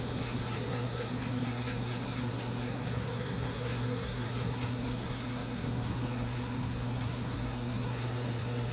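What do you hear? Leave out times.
Adjustable-blade electric hair clipper running with a steady hum as it fades short hair on the side of the head.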